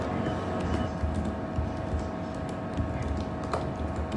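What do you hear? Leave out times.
Typing on a laptop keyboard: irregular light key clicks, over a faint steady hum.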